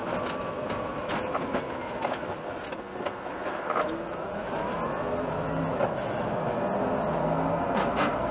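An Iveco Urbanway city bus driving, heard from inside and sped up. In the first few seconds there are rattles, clicks and a few short high beeps. From about halfway through, the running noise grows steady and slowly louder as the bus gathers speed.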